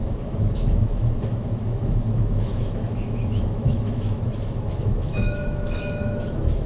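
CAF Urbos 3 tram running along street track, heard from inside the car as a steady low rumble. There is a short click about a second in, and a held tone lasting about a second and a half a little past halfway.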